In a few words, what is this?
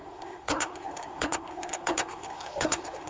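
clicks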